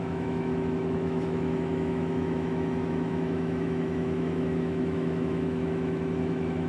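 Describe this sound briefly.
Mazak Quick Turn Nexus 200 CNC lathe under power, its pumps and cabinet fans giving off a steady hum with a few held tones.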